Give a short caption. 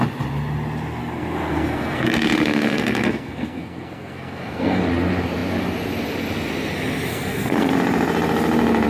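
Highway traffic passing close by: engines of trucks and cars going past one after another, including a semi tractor hauling a shipping container.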